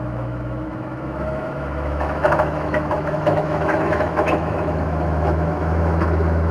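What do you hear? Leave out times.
Backhoe loader's engine running as the machine moves, its revs rising and falling several times.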